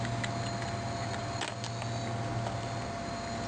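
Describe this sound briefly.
A raccoon crunching hard acorns and rummaging through them in a plastic tub: a few sharp cracks and clicks.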